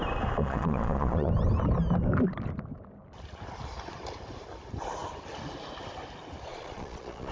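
Sea water and wind on an action camera's microphone: a loud, low rushing wash that cuts off abruptly about two seconds in, then quieter wind and lapping water with a brief louder rush near the end.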